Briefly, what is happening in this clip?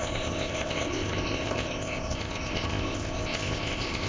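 Stick welding with a 4 mm E6013 electrode at about 210 amps on a WeWeld ARC 220 inverter welder: the arc keeps up a steady crackling sizzle.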